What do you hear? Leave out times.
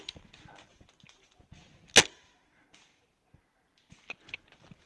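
Paintball markers firing.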